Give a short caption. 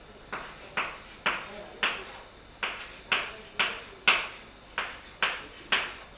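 Chalk writing on a chalkboard.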